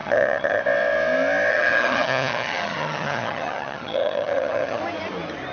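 A car horn held for about two seconds as a race convoy car drives past, then a shorter second blast, over the chatter of a roadside crowd.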